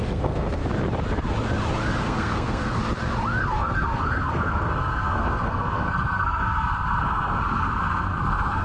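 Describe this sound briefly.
Police siren.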